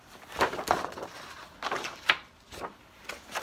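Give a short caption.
Pages of a hardcover picture book being turned and a large spread opened out by hand: paper rustling and flapping in a series of short, irregular bursts.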